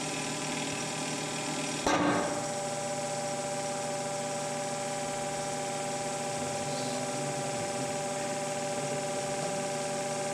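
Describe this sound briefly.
Electric hydraulic pump of a CC-300 concrete compression tester running with a steady hum as it loads a concrete block.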